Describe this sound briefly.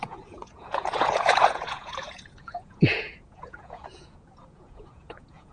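Pond water splashing and sloshing at the bank as a mesh keep net is put into the water and hands work in it.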